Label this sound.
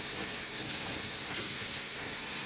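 packaging machine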